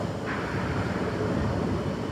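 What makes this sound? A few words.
steam engine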